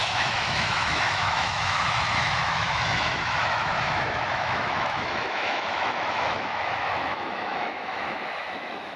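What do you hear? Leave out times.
Boeing Business Jet (737-700) jet engines running loudly on the runway.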